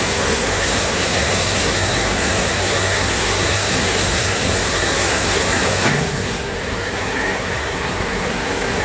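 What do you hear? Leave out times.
Fume-extraction fans running steadily with a constant hiss and a low hum.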